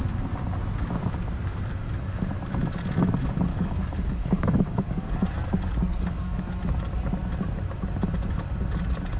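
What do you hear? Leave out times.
Wind buffeting a small action-camera microphone: a steady low rumble, with a few faint knocks.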